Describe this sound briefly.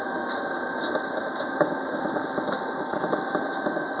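Alstom Citadis Dualis tram-train running between stops, heard from the cab: a steady running drone with thin steady whine tones and frequent light clicks and rattles.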